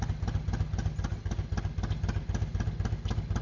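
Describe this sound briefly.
Harley-Davidson touring motorcycle's V-twin engine idling with a steady, even beat.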